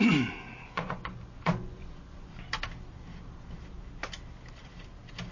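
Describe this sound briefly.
Scattered clicks and light knocks of a screwdriver and small parts being handled on a workbench while the screws holding a video recorder's tape deck are undone.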